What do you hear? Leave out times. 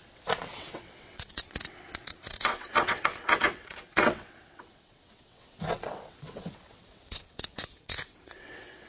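Steel washers and half-inch bolts clinking and tapping against a bench vise's base as they are fitted through its mounting holes. The sound is an irregular scatter of small metallic clicks.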